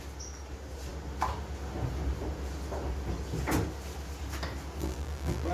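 Sharp knocks, about three in six seconds with a few lighter taps between, as flatbread dough is pressed and rolled out on a round board with a wooden rolling pin, over a steady low hum.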